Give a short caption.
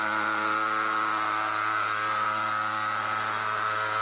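Portable thermal fogger's pulse-jet engine running as it sprays fog, a loud steady pitched drone.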